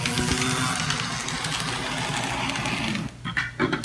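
Intermountain SD45-2 N scale split-frame diesel mechanism running on track: a steady small-motor whir with a fine rattle from the drivetrain, still not silent after a spring was fitted in its universal joint to quiet it. About three seconds in the sound drops away, followed by a few sharp clicks.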